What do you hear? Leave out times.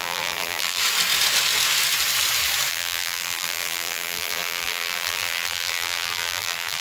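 HO-scale Jouef model train, led by a model of the 231 K 8 steam locomotive, running on the layout's track: a steady rolling whir and rail noise from the wheels and motor.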